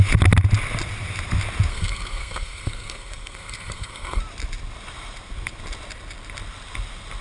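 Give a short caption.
Snowboard sliding and carving over spring snow: a rough scraping hiss with wind buffeting the body-mounted camera's microphone.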